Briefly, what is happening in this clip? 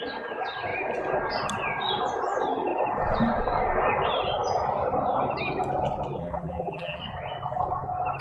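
Several small birds chirping and twittering in quick short notes throughout, over a steady background noise.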